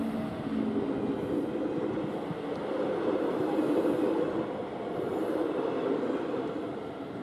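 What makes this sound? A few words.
train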